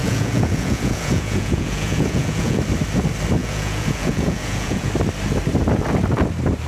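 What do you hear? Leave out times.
25 hp outboard motor running at a steady cruise on an aluminium jon boat, with wind buffeting the microphone and small waves knocking against the hull.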